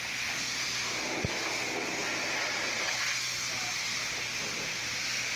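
Pressure-washer wand spraying water over a dirt track race car and its wooden trailer deck: a steady hiss of spray, with one brief low thump about a second in.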